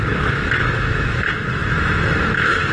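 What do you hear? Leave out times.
Motocross bikes on the starting gate idling and blipping their throttles.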